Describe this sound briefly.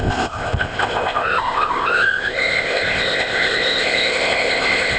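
Traxxas Summit RC truck's electric motor and gears whining.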